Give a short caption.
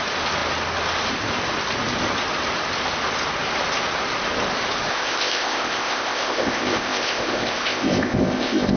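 Steady rain falling in a thunderstorm, with thunder rumbling low several times.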